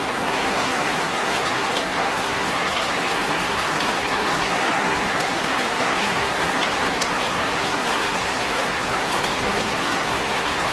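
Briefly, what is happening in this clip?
Heavy rain falling steadily on wet stone paving slabs, splashing into shallow pooled water, with scattered individual drop ticks.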